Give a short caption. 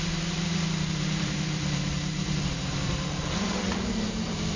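Camera drone's electric motors and propellers buzzing steadily, with a constant high whine over the hum.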